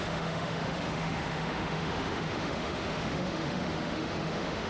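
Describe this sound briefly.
Leonardo AW139 twin-turbine helicopter flying past.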